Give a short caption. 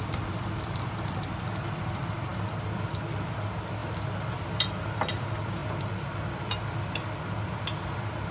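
Beef steak cubes sizzling in a frying pan over a steady low hum.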